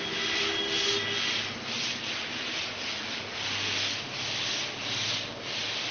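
Chalkboard duster wiping chalk off a chalkboard in repeated back-and-forth strokes, about two swishes a second.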